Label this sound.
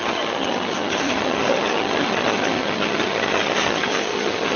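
freight train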